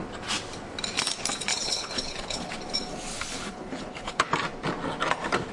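An LG washing machine's plastic front panel being worked and pushed into place: plastic scraping and rubbing against the cabinet, with many small clicks and knocks and a squeaky scrape from about one to nearly three and a half seconds in.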